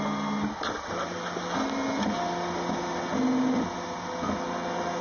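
Stepper motors of a RepRap Mendel 3D printer whining as the print head moves during a print, the pitch jumping between steady notes with each change of move. A single tick about half a second in.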